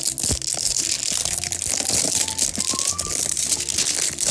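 Clear plastic wrapping on a toy box being crinkled and torn open by hand: a dense run of crackling with many sharp snaps.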